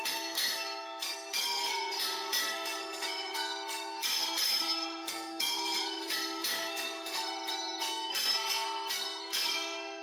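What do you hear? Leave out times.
Five-bell Barigozzi 1952 bronze church bell ring in D, struck by hand from the clavier keyboard in allegrezze.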